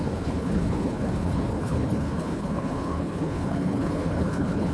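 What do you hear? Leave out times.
Tour helicopter's rotor and turbine running close by as it lifts off, a steady loud throb with a faint whine above it that drifts slowly in pitch.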